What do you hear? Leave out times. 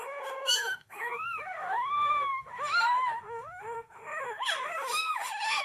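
Young puppies whose eyes have just opened, crying and whining without a break.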